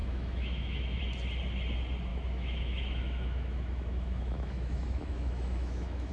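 Steady low rumble of city street and traffic noise. A high hiss comes in about half a second in, lasting about two seconds, and is followed at once by a shorter second hiss.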